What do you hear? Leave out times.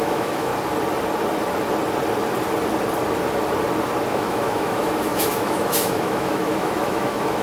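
Steady hum of a small motor.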